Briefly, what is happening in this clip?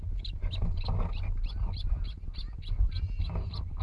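Ospreys calling.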